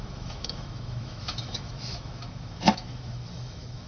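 Light metallic clicks of a long socket extension bar and socket working bolts on top of the engine, with one louder metal clank about three seconds in, over a steady low hum.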